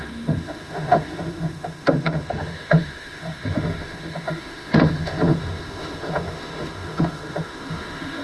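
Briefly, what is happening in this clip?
Steady engine drone of go-karts running at a distance.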